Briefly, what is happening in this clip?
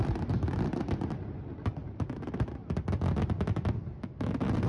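Fireworks finale barrage.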